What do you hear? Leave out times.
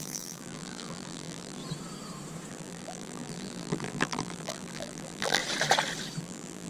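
Water splashing and trickling as a hooked fish is played at the surface beside a kayak and scooped into a landing net, in several short separate splashes over a low background hiss.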